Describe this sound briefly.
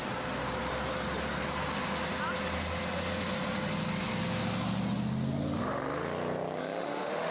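Renntech-tuned Mercedes E55 AMG's supercharged V8 pulling away and accelerating, its note rising in pitch.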